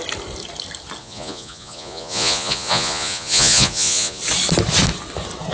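Water splashing and dripping at the river's edge as a hooked chub is brought to the bank, starting about two seconds in, with a couple of sharp clicks near the end.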